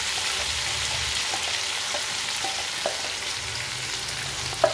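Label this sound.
frying food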